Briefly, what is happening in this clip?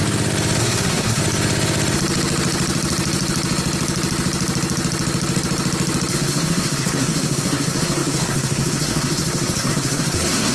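Briggs & Stratton 17.5 HP single-cylinder engine on a Craftsman LT 2000 lawn tractor, running just after starting.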